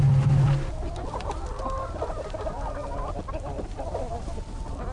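A flock of hens clucking busily as they crowd in to eat freshly poured feed. A low hum sounds at the start and stops about a second in.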